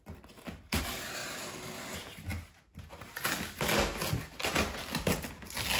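Cardboard shipping box being torn open and unpacked: a long ripping noise starting about a second in, then a run of scrapes, rustles and knocks of cardboard being handled.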